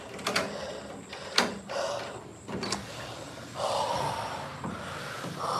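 Phone being handled and moved: a few sharp knocks and clicks, then two short stretches of rustling.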